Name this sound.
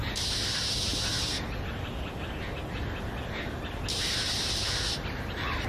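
songbird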